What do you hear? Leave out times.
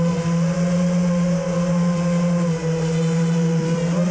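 Four brushless motors of an FPV quadcopter (EMAX RSII 2206 2700KV) and their propellers humming steadily in a low hover, heard from the drone's own onboard camera.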